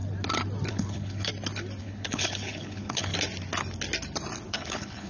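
Irregular sharp crunches and clinks of stones in hard, stony soil, with a steady low hum that fades out about three and a half seconds in.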